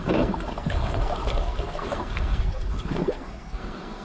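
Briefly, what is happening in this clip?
Lake water splashing and trickling around a landing net lowered into the water to release a carp.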